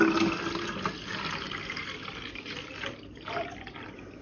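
Water pouring from a large plastic jug into a glass bottle, splashing and gurgling as the bottle fills, with a faint rising pitch in the first second; the pour grows quieter after about a second.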